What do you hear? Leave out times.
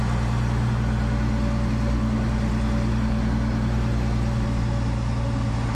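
Heavy truck's diesel engine pulling steadily, heard from inside the cab over wind and road noise, with an 18-speed Road Ranger manual gearbox.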